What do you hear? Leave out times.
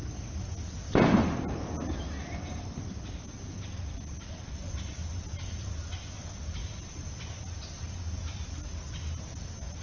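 A steady high insect trill over a low rumble, broken by three sharp bangs.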